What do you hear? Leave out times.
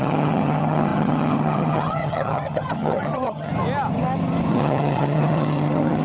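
Several full-size pickup trucks racing around an asphalt track, their V8 engines revving loudly, with overlapping engine notes that climb and fall in pitch as the trucks accelerate and pass.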